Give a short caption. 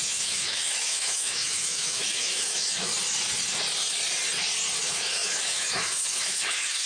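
BR Standard Class 4 2-6-0 steam locomotive No. 76084 hissing loudly as it blows steam out around its cylinders, with its cylinder drain cocks open.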